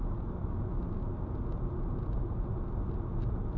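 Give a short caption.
Steady road noise of a car driving at highway speed, heard from inside the cabin: tyre rumble and engine drone with a constant low hum.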